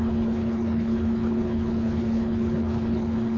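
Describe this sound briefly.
A steady machine hum with a low drone that does not change.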